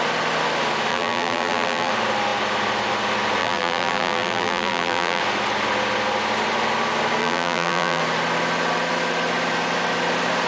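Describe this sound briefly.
M109A3 2½-ton army truck's multifuel engine running at low speed, heard from inside the cab.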